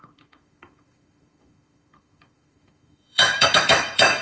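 About five quick knocks against the rim of a glass mixing bowl near the end, each ringing briefly, as mayonnaise is knocked off a measuring cup and spatula; faint small scraping clicks before them.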